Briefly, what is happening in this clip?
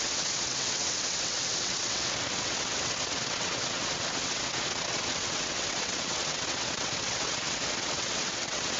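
Niagara Falls' water pouring down just outside a rock tunnel opening: a loud, steady, unbroken rush of falling water.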